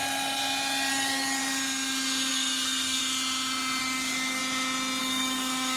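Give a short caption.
Hirobo Jetranger radio-controlled model helicopter running, its small engine and rotor giving a steady, high-pitched whine that holds an even pitch.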